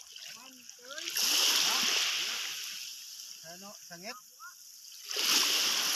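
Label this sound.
water splash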